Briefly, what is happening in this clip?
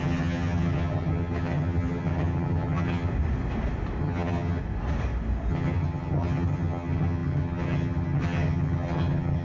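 Noto Railway diesel railcar running along the line, heard from inside the car at the rear: a steady low running rumble with the wheels clicking over rail joints.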